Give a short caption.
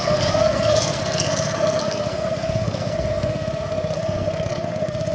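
Motor of a motorized country boat running steadily with a pulsing low rumble, passing under a concrete bridge.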